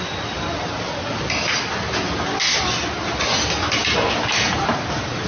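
Spoon and plates clinking and clattering as someone eats, a handful of sharp clinks with the loudest about two and a half seconds in.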